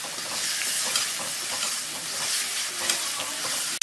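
Chopped tomatoes sizzling in hot coconut oil in a metal kadai, stirred with a steel spoon, as they are sautéed soft in the mustard-seed, chilli and curry-leaf tempering for rasam. The sizzle turns suddenly louder near the end.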